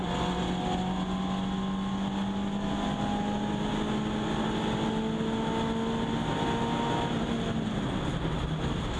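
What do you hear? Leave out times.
Renault Clio 172's 2.0-litre four-cylinder engine running hard at track speed, heard inside the cabin. Its pitch drops and climbs again several times, over steady road and wind noise.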